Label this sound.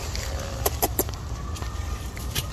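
animal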